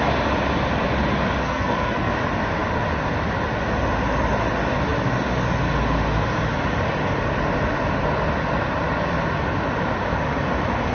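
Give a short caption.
Steady road traffic on a multi-lane road.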